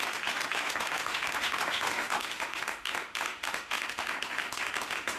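Audience applauding: a roomful of people clapping.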